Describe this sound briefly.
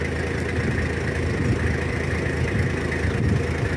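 Vehicle engine idling with a steady low hum, with scattered short knocks and faint voices.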